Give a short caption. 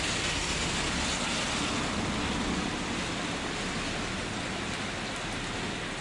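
Steady rain falling, an even hiss of many drops.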